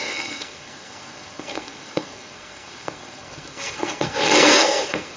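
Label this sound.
thread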